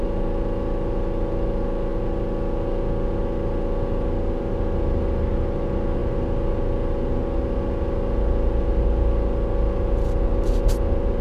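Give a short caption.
Atwood Hydroflame 8520 RV furnace running on a test fire after its igniter was replaced, its blower motor giving a steady hum.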